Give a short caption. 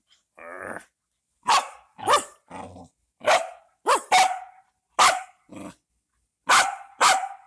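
Small dog growling and barking in short bursts while tugging on a rope toy.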